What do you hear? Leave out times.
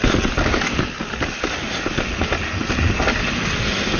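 E-mountain bike riding down a rough forest singletrack: tyres rolling and skidding over dirt, roots and rocks, with the bike's frame and chain rattling and many short knocks as it hits the bumps.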